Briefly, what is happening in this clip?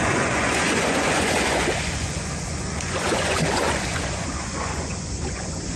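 Small waves of a calm Mediterranean sea lapping onto a pebble and sand shore.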